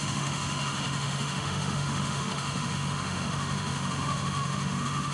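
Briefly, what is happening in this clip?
Crown Sumo rice combine harvester's diesel engine running steadily with a constant hum as the machine moves off along the road on its rubber tracks.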